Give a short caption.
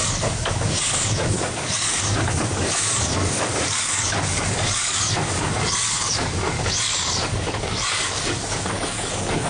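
Steam locomotive NM 25 passing close by.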